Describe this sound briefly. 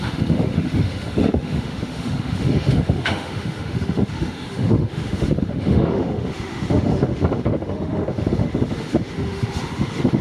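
Diesel engines of a crawler excavator and a light dump truck running, with irregular knocks and clatter.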